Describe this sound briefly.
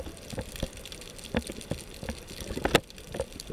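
Underwater water noise picked up by a submerged camera: water moving and bubbling.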